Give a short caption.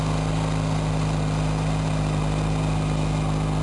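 Sears GT18 garden tractor's engine running steadily, driving its front-mounted snowblower as it throws snow, an even drone that holds the same pitch throughout.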